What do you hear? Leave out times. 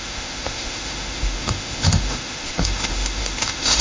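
Foil wrapper of a baseball card pack crinkling and being torn open by hand.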